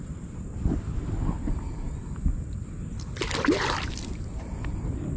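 A shoal bass released back into the creek: one short splash about three seconds in as the fish hits the water and kicks away.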